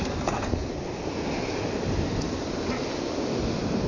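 Sea surf washing and breaking against a rocky shore, a steady rushing noise, with wind rumbling on the microphone.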